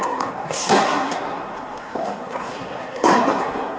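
Tennis ball struck by rackets during a rally: two loud hits about two and a half seconds apart, each with a short echo, and softer knocks between them.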